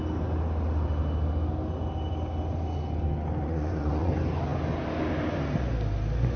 Ames, IA, USA - Coming Soon: Stadium View Student Living...